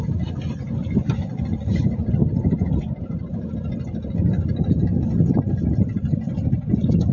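Wind buffeting the microphone: a low, uneven rumble that swells and eases, with a few faint ticks.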